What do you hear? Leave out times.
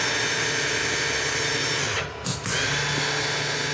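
Linear actuator's electric motor and gear drive whining steadily as it runs, in three stretches.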